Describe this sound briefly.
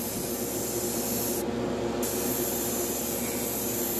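Airbrush spraying paint in repeated bursts: a hiss that stops and starts several times, over a steady motor hum.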